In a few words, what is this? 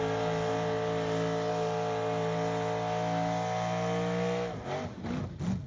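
tractor engine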